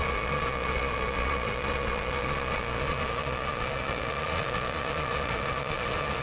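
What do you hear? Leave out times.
BMW M5 Competition's twin-turbo V8 running on a chassis dyno.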